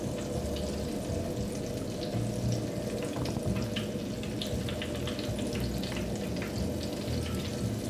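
Battered cauliflower pieces deep-frying in a pot of hot oil: steady sizzling with many small crackles throughout.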